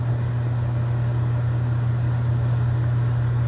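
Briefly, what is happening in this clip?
Steady low hum with a faint hiss behind it: room background noise, rising and falling slightly in level, with no sound from the spider itself.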